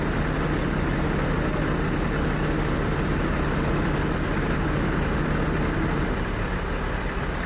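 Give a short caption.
Fire engine's diesel engine running hard to drive its pump, loud and steady.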